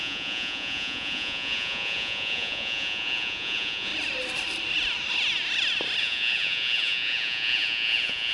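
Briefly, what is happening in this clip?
Single-tube fabric reversing machine running, with a loud, steady, high-pitched whine and air rush from its 7.5 hp motor and blower.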